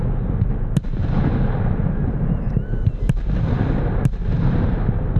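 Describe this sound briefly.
Piromax Titanium Salute firework battery, 25 mm calibre, firing shot after shot.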